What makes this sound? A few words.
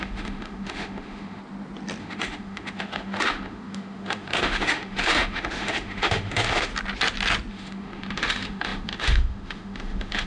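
plastic packaging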